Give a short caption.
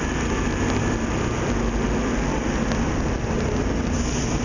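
Street ambience.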